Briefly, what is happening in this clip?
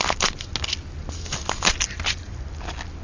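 Car tyre rolling over green pears on asphalt and crushing them: a few crunching cracks as the fruit splits.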